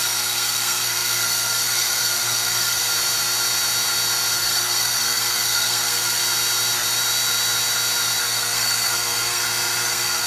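Cordless drill running steadily at low speed, about 350 to 400 RPM, driving an 11/64-inch solid carbide bit into a hardened grade 8 bolt. An even, unchanging hum with no rise or fall in speed.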